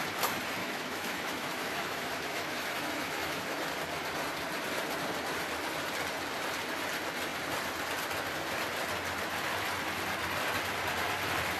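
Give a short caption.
Model trains running on a layout.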